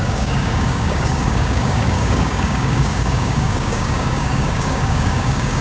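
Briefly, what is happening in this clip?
A steady, loud low rumble with no breaks.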